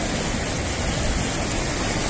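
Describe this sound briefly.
Fast-flowing floodwater of a river in spate: a steady rushing wash of water.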